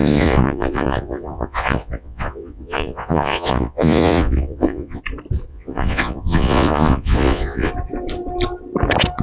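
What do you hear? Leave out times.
Close-miked slurping and chewing of wide sweet-potato starch noodles (kuan fen) in sesame-chili sauce, wet mouth sounds coming in irregular bursts.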